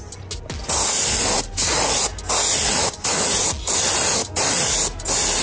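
Airbrush spraying opaque white paint onto a lure in about seven short hissing bursts, each a little over half a second long, starting about half a second in.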